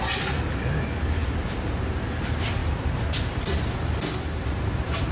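A metal straightedge scraping and knocking on a sheet of aluminium as it is moved and set down, with two short sharp taps a little past the middle, and a few short marker strokes on the metal, over a steady low shop hum.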